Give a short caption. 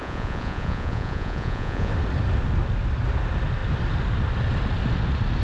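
Steady street traffic noise, with vehicles passing close by.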